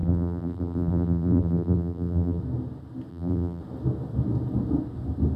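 Thunder rolling on in a long, low rumble that swells and fades several times, over rain falling.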